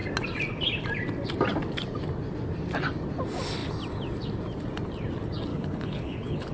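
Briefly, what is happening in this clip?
Eating sounds: chopsticks clicking against a ceramic bowl and chewing of rice.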